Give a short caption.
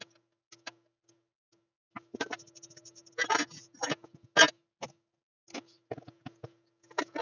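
Irregular clicks, taps and scrapes of a screwdriver and small metal parts on a workbench as power transistors and their screws are taken off a metal amplifier heatsink and set down.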